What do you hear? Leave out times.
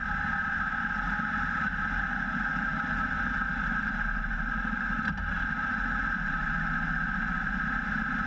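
Cruiser motorcycle riding steadily at speed on the open road: a continuous mix of engine, tyre and wind noise, heard from close beside the front wheel.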